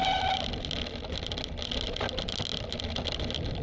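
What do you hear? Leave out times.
Cyclocross bike ridden hard over rough grass and dirt: a steady rumble of wind and ground noise, with frequent sharp rattling clicks.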